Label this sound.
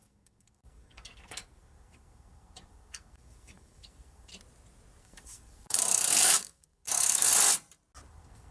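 impact wrench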